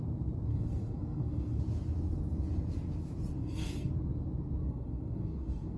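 Steady low rumble of a car's engine and road noise heard from inside the cabin while driving, with a brief hiss about three and a half seconds in.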